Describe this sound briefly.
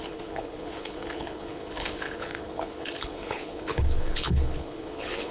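Close-miked mouth sounds of eating and drinking: small wet clicks and smacks as broth is sipped from a bowl.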